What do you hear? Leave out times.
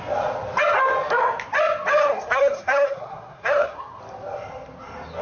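Several dogs barking and yipping in shelter kennels.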